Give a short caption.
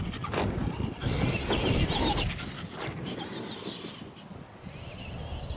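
Traxxas Bigfoot RC monster truck's electric motor and geartrain whining in repeated surges as the throttle is worked, the truck running over dirt and grass.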